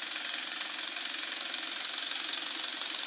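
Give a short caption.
Scratch-built two-cylinder solenoid engine running fast, its 12-volt long-stroke solenoid plungers, push rods and roller rockers making a rapid, steady clatter.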